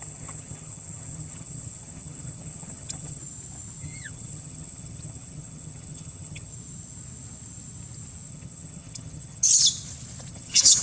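Steady high-pitched insect drone, with one faint chirp. About nine seconds in come loud shrill squeals, one burst and then three or four more in quick succession, from macaques squabbling over fruit.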